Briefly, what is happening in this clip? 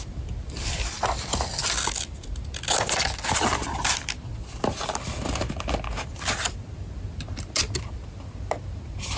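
Paper stickers being peeled one by one off a roll, each peel a short crackling tear, and pressed down onto a notebook page with scattered light taps and clicks of fingers on paper.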